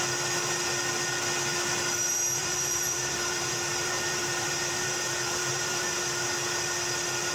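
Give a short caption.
Miele S220 vacuum cleaner motor switching on and spinning up to a steady high-pitched whine with rushing air. The pitch is raised because it is pulling through a Hoover Vortex triple-cyclone unit that restricts the airflow. A crevice tool sucks up cat hair.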